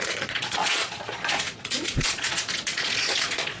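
Plastic packaging crinkling and tearing as a blind-box figure is unwrapped by hand, a rapid crackle with a single low thump about halfway through.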